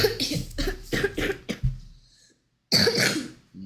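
A person coughing: a quick run of short coughs, then one more cough after a brief pause.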